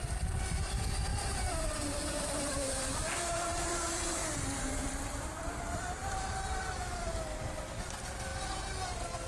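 A radio-controlled speedboat's motor whines across the water, its pitch rising and falling as it speeds up and eases off, over a low rumble.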